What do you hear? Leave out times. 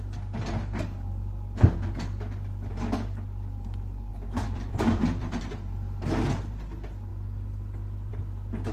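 JCB backhoe loader's diesel engine running steadily while the backhoe bucket digs a trench, with repeated knocks and clunks from the bucket and arm.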